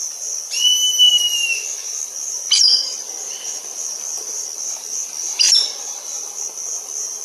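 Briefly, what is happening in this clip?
A steady, high, pulsing trill of insects.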